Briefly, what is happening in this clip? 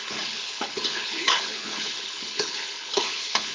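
Beef and potato curry sizzling as it is fried (bhuna) in ghee, with a spoon scraping and knocking against the pot in irregular strokes as it is stirred.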